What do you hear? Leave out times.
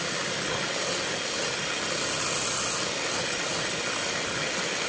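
Electric hand mixer running steadily at speed, its two wire beaters whisking eggs and sugar into a frothy sponge-cake batter.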